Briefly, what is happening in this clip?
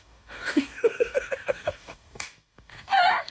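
A person laughing in short breathy bursts.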